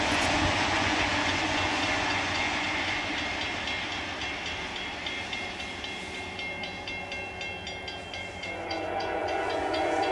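ALCO diesel train running past, its rumble fading away. Then a grade-crossing bell rings rapidly, and about two-thirds of the way through the approaching locomotive's horn sounds a held, several-note chord.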